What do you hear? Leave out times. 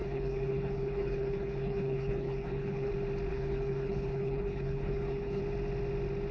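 New Holland tractor's engine running steadily under load while tilling a field, heard from the operator's seat, with a strong droning tone.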